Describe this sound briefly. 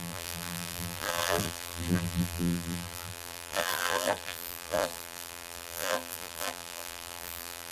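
Scattered short clinks and splashes of fish soup being spooned into a ceramic bowl, about a dozen of them, irregularly spaced.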